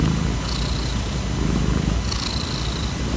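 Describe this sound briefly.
Domestic cat purring faintly while being stroked.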